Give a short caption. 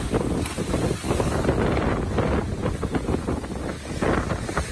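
Strong gusty wind buffeting the microphone over wind-driven, choppy water splashing against a bulkhead and boardwalk. This is storm wind piling sound water up onto the shore.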